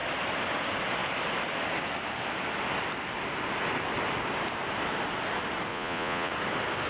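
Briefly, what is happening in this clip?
A muddy mountain river in monsoon flood, rushing fast over rocks with a steady noise of churning water.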